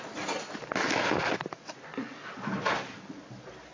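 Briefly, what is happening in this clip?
Handling noise from a hand touching and gripping the phone that is recording: rubbing and sharp knocks close to the microphone, in three bursts.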